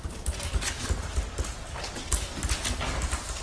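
Paper rustling and handling at a meeting table, with irregular light knocks and low thumps on the table.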